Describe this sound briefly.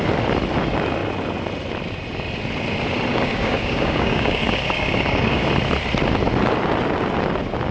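All-terrain vehicle (quad) engine running while riding down a steep, rough gravel trail, mixed with wind and rolling noise.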